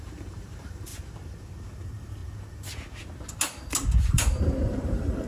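Oil with garlic and chili crackling faintly in a covered frying pan. About three seconds in come three sharp clanks as the glass lid is handled and lifted off. A louder low rumble then sets in as the burner of the Tundra Pro propane camp stove is turned up.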